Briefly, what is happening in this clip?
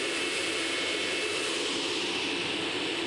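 Harsco track relaying train's engines and machinery running steadily: a loud, even drone with a steady high whine.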